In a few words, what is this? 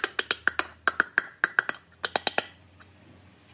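spray gun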